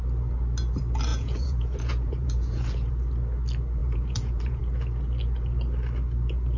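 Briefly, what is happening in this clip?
A person chewing a mouthful of beef and broccoli, with scattered small clicks, over a steady low hum.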